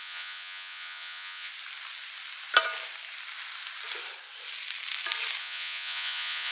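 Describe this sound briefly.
Small prawns frying in a metal wok with a steady sizzle, stirred and tossed with spatulas that scrape and knock against the pan now and then.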